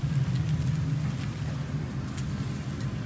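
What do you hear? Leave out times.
Beaten egg sizzling in a rectangular tamagoyaki pan over a gas flame.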